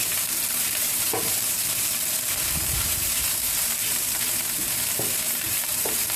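Cooked rice and pieces of fried egg sizzling steadily in a frying pan while being stir-fried with a wooden spatula, which scrapes across the pan now and then.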